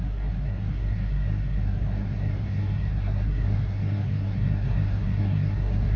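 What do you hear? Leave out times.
Hot air rework station running steadily.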